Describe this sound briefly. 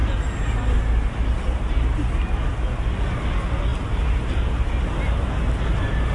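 City park ambience: a steady low rumble of road traffic, with the voices of people passing by.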